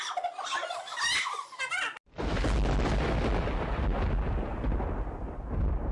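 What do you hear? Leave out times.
Girls squealing and shrieking with laughter.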